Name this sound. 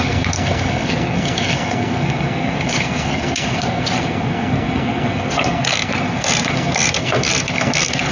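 ratchet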